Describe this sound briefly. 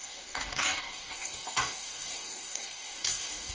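Plastic set square being lifted, slid and set down on a sheet of paper on a desk.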